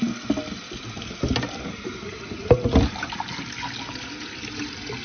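Water sloshing and splashing in a pot at the sink as burnt-on cheese is scraped off the bottom, with a few sharp knocks against the pot about one and a half and three seconds in.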